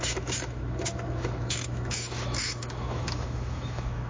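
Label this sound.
ratchet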